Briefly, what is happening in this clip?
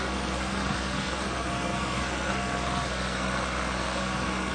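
New Holland 3630 tractor's three-cylinder diesel engine running steadily under load, with no change in pitch, as the tractor drives through loose sandy soil.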